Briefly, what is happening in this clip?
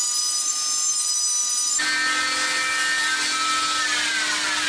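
Oscillating cast saw's electric motor running with a steady high whine as it cuts through an arm cast.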